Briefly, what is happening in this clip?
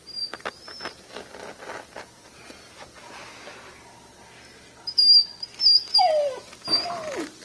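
Dog whining and yelping.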